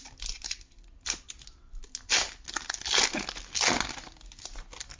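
Foil wrapper of a baseball card pack being torn open and crinkled by hand: a run of sharp tearing and rustling bursts, the loudest tears about two to four seconds in.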